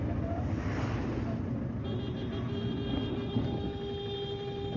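Steady engine and road rumble inside a moving vehicle's cabin. A held, even tone sounds over it from about two seconds in until near the end.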